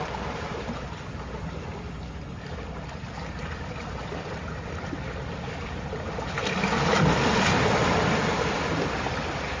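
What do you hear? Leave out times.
Sea surf washing in and out among rocks on a rocky shore, rising and falling in surges.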